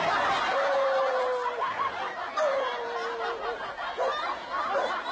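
People laughing and snickering, starting abruptly; a couple of long, slowly falling tones run through the laughter.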